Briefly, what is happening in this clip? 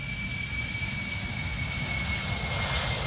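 Boeing 747-400's four jet engines at takeoff thrust as it rolls and lifts off.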